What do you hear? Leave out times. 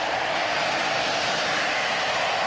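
AV-8B Harrier's Rolls-Royce Pegasus vectored-thrust turbofan running at high power in a jet-borne hover, a loud, steady jet roar.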